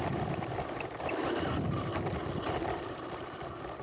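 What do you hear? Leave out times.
RC car driving, heard from a camera mounted on the car.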